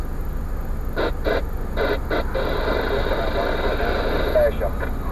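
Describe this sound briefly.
Steady low hum inside a stationary car's cabin.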